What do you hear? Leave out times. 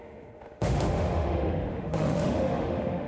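Aerial firework shells bursting overhead.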